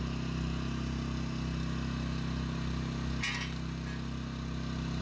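A steady low machine hum with an even drone. A short, sharp scrape or clatter comes about three seconds in.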